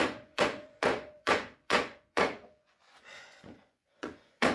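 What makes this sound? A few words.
mallet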